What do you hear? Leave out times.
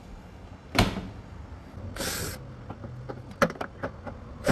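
Scattered clicks, knocks and short scrapes of hand tools and plastic panel parts as a front-load washing machine is taken apart.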